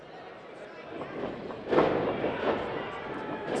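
A sharp impact in a wrestling ring about two seconds in, over voices and the hall's background noise.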